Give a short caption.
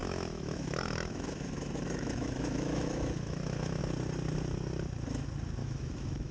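Enduro dirt bike engine running along a rough trail, its pitch rising and falling with the throttle, heard from a helmet camera, with a few sharp knocks from the bike over the ground.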